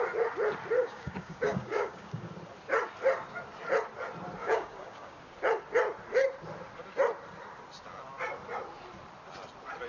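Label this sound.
dog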